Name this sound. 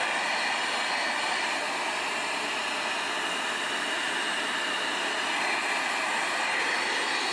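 vacuum cleaner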